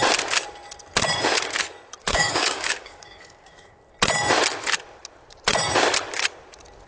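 Mossberg 590S 12-gauge pump-action shotgun firing five 2¾-inch high-velocity birdshot loads in quick succession, one to two seconds apart. Each blast is followed by a short metallic clatter as the pump is worked. The shells feed and fire with no hang-ups.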